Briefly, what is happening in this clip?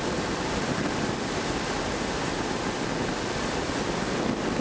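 Model jet's gas turbine running at high power under heavy rushing air noise, a steady loud roar.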